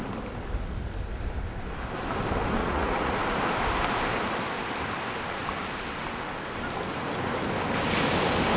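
Ocean surf washing onto a beach in slow swells, building about two seconds in and again toward the end, with wind rumbling on the microphone.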